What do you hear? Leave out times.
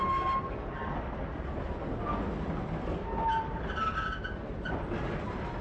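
Empty PCA bulk cement wagons rolling slowly past, their wheels clattering and clanking over the rails and pointwork with brief high squeals.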